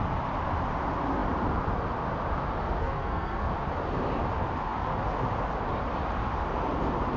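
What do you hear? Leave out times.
Steady city traffic and road noise heard on the move, with a strong low rumble and no distinct single events.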